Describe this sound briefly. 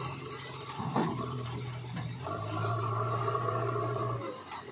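JCB 3DX backhoe loader's diesel engine running under hydraulic load as the front loader bucket is raised and lowered.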